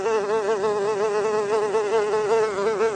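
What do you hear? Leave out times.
Housefly buzzing in flight.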